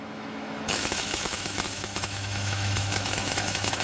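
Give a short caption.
Stick (manual arc) welding: the electrode's arc crackling and spitting steadily.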